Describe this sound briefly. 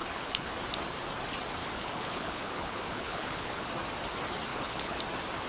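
Steady rain falling, a constant hiss with scattered sharp ticks of individual drops striking close by.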